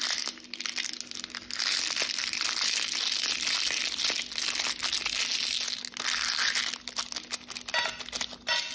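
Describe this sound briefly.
Plastic candy and chewing-gum wrappers crinkling and crackling as fingers handle and squeeze them, in dense runs with a few short pauses.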